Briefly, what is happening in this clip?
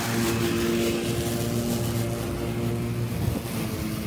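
Makita DLM431 36V cordless lawn mower running steadily while mowing grass: an even motor hum that holds its pitch.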